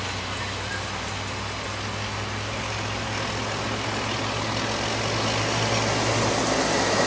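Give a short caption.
Tractor pulling a trailed potato harvester through the field.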